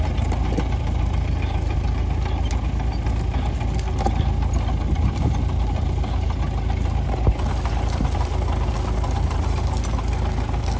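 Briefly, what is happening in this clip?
International crawler tractor's diesel engine running steadily while pulling a trailed plough through the ground.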